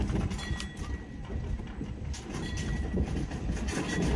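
Small narrow-gauge tourist-train locomotive moving along the jetty track: a low rumble with scattered clicks from the wheels on the rails, louder near the end.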